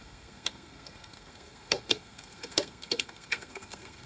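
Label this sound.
paper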